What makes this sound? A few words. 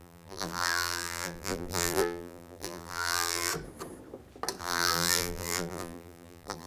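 file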